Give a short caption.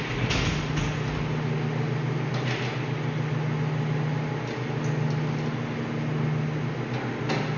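Metal parts of a stainless-steel band saw being fitted back together by hand: scattered knocks and clanks.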